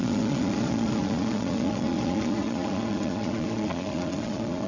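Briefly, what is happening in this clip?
Engine of a passing motor vehicle.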